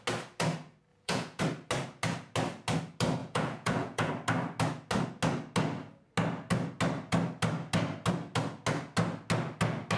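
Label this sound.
meat mallet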